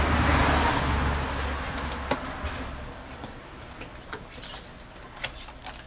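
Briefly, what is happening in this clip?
Scattered clicks and knocks of a CRT TV's circuit board and plastic chassis being handled.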